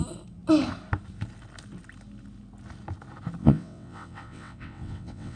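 Slime with shaving foam in it being squished and kneaded by hand: small wet clicks and squelches throughout, with a brief falling squeak just under a second in and a louder squelch about two-thirds of the way through.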